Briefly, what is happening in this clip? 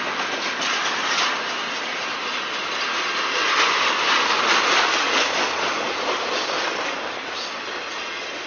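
Intermodal freight train cars rolling steadily past close by, their wheels clicking over the rail joints amid continuous rattling and rolling noise.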